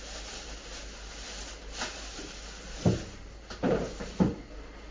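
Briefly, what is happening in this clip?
Fridge-freezer door being opened and things handled inside: a few dull knocks and thuds.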